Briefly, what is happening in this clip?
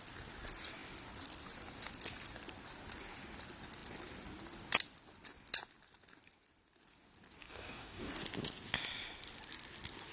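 Large wood fire crackling.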